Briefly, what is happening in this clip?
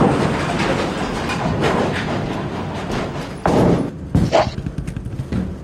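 Bowling alley sounds.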